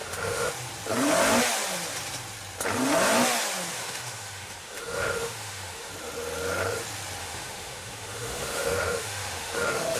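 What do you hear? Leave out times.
1.8-litre Ford Crossflow pushrod four-cylinder engine on a dyno, blipped again and again.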